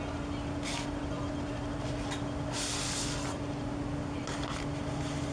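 Folded origami paper models being handled on a tabletop: a few light taps and clicks as paper is set down and touched, and a short rustle of paper sliding across the surface, over a steady faint hum.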